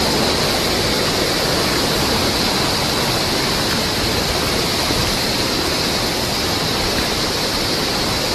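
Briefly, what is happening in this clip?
Steady, even rushing of falling water from a waterfall or stream, with no change in strength throughout.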